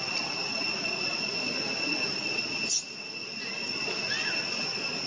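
Steady, high-pitched drone of insects, with a sharp click about three seconds in and a faint short squeak from a baby macaque a little later.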